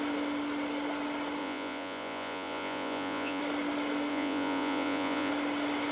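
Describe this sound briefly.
Steady machinery hum of the MS Fram expedition ship under way: a constant low drone under an even hiss that swells and fades slowly.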